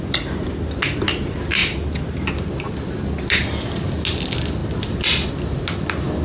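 Snow crab shell cracking and snapping in the hands as the meat is picked out: a series of short, sharp cracks, the loudest a little past four and a half seconds in.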